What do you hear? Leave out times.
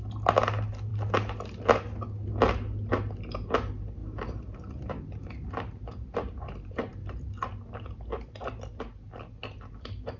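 Someone biting into and chewing chalk close to the microphone: a run of small crunching, crackling chews.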